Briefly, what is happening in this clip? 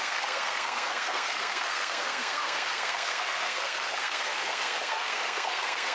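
Shallow water rushing steadily over the limestone cascades of a waterfall, a constant even rush with no breaks.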